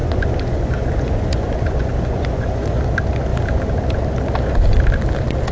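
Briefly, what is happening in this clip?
Raindrops ticking on a mountain biker's helmet camera and visor, scattered sharp ticks over steady wind and tyre noise on a wet dirt trail.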